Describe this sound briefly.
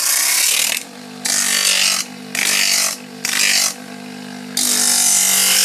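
Electric motor spinning a sandpaper disc, with a coconut shell pressed against it to sand its outside: about six loud bouts of grinding, the motor's steady hum between them.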